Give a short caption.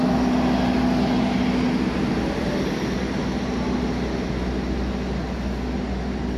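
Steady drone and low hum of idling diesel train engines, fading slightly.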